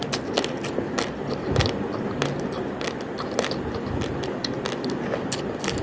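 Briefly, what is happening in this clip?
Raw basmati rice grains crunched and chewed: a run of irregular sharp crunches and clicks over a steady low background hum.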